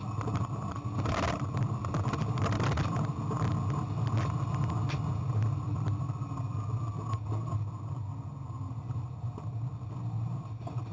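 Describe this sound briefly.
Rover 3.5-litre V8 of a Bowler Tomcat Land Rover driven hard over a rough track, heard loud from inside the cab.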